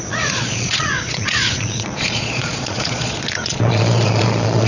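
Crows cawing several times, short downward-sliding calls, with a few sharp clicks among them. Near the end a spinning reel is cranked for a second or so, a steady low whirring hum.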